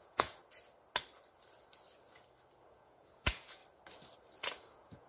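Becker BK9 large chopping knife delimbing a small dead limb: four sharp chops of the blade through twigs, with fainter clicks between.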